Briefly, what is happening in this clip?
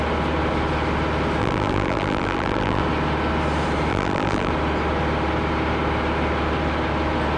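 GM 4-71 two-stroke diesel engine driving a Frick sawmill's large circular saw. It runs steadily.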